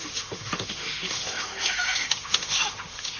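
Chickens clucking, with several sharp clicks mixed in.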